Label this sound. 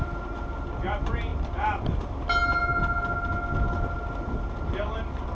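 bell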